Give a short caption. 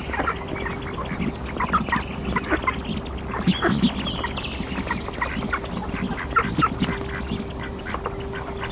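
Ducks calling: a busy, irregular run of short quacks and clucks that goes on throughout, with a faint steady hum underneath.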